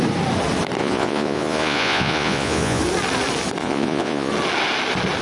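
Fireworks display: aerial shells bursting with repeated bangs, and hissing, crackling patches that come back every few seconds.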